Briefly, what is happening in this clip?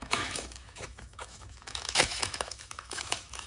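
Foil trading-card pack crinkling in the hands and being torn open.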